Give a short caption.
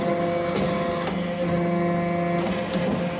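XB315 aluminium-chip briquetting press running: a steady hydraulic hum with a high whine that switches on and off, broken by a few sharp knocks.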